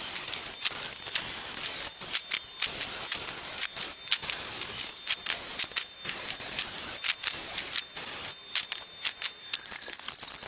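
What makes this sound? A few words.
power tool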